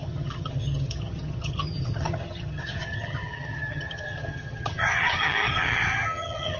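Close-up eating sounds: small clicks of fingers working rice and fried chicken, and chewing. Over them a long drawn-out call starts about two and a half seconds in and turns loud and harsh for its last couple of seconds.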